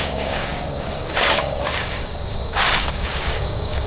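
A scythe swishing through grass in even strokes, about one every second and a half, four in all, over a steady high insect chorus.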